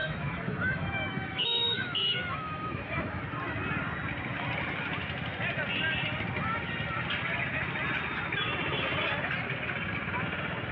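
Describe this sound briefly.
Vehicle horns honking in busy street traffic.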